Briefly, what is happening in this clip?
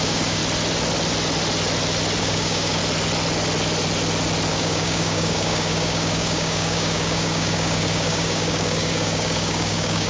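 Orchard frost-protection wind machine running: the propane-fuelled engine at the tower base driving the two-bladed fan overhead, a loud, steady drone that does not change.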